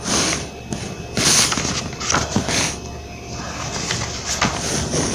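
Handling noise from a phone being moved about against surfaces: soft rustling swishes, with a few sharp clicks and bumps, the clearest about four seconds in.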